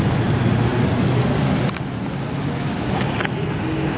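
Steady low background noise of a large, empty airport terminal hall, mixed with the handling noise of a hand-held camera being carried and panned. A few brief sharp clicks come about two seconds and about three seconds in.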